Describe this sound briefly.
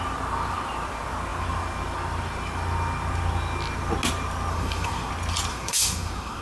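Sharp metallic clicks from handling a Bersa Thunder .22 pistol and its magazine.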